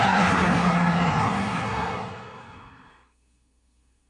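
A motor vehicle passing by, a rushing noise with a low hum that is loudest at the start and fades away, ending about three seconds in.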